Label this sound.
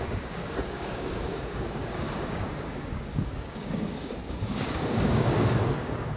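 sea waves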